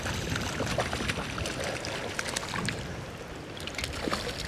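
Hooked rainbow trout splashing and thrashing at the surface of a creek, small irregular splashes over running water and a steady low rumble.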